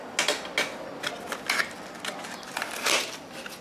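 Clear plastic wrap crinkling and crackling as it is peeled off a small cardboard makeup box, a run of sharp irregular crackles with the loudest about three seconds in.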